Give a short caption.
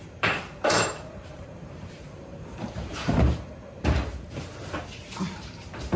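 Kitchen cupboard doors opening and shutting and a steel container being handled: a scattered series of clicks and knocks.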